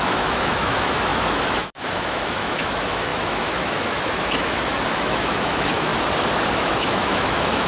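Small waves washing steadily onto a sandy beach, a continuous even rush, with faint light clicks about every second or so. The sound cuts out for an instant about two seconds in.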